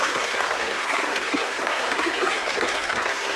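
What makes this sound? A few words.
stream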